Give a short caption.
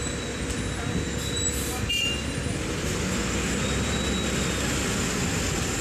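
City bus engine running at a bus stop.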